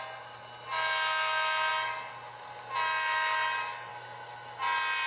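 HO scale model diesel locomotive's sound decoder sounding a multi-chime air horn through its small speaker: blasts of about a second in a long, long, short, long pattern, the grade-crossing signal. A steady low hum runs underneath.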